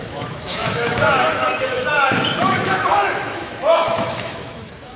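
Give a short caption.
Basketball game sound in an echoing gym: sneakers squeaking on the hardwood court, the ball bouncing, and players and spectators calling out.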